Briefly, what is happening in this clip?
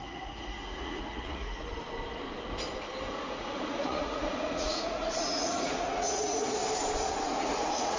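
Stockholm metro train getting under way, its electric motor whine rising steadily in pitch and getting louder.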